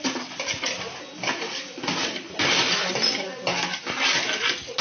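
Lumps of charcoal being moved back with a metal tool: a run of clinks, knocks and scrapes, with a longer rasping scrape near the middle.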